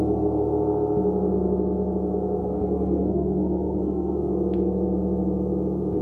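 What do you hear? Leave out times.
Gong played continuously: a dense, unbroken wash of many overlapping ringing tones that swells gently and never dies away.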